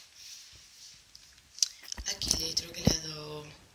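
Card and paper pages of a handmade scrapbook album being handled and turned, with soft rustles and light taps. A short held vocal sound comes about halfway through.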